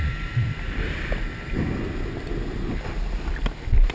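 Muffled low rumble of water around a GoPro in its underwater housing, with one sharp thump just before the end.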